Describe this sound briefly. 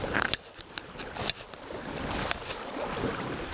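Shallow river current rushing over stones, with wind on the microphone.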